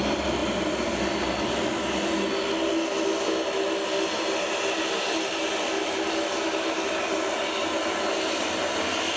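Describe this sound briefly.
Bombardier Dash 8-400 turboprop's two Pratt & Whitney PW150A engines and propellers running steadily at taxi power.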